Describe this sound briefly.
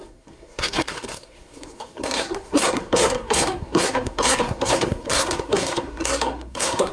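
Hand socket ratchet clicking in quick back-and-forth strokes, loosening the ground-wire bolt on the truck body.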